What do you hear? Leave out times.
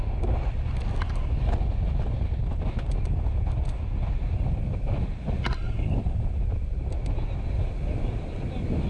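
Steady rush of whitewater around an inflatable raft, with heavy wind buffeting on the microphone making a loud, deep rumble. Faint voices come through now and then.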